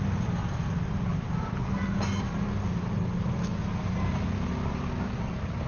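A steady low engine drone, with a couple of sharp clicks about two and three and a half seconds in.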